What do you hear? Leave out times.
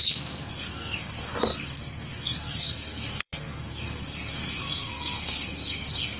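Outdoor ambience: many short, scattered chirping calls of small birds, over a faint, evenly pulsing insect drone. A few soft low thumps and one sharp click sit among them.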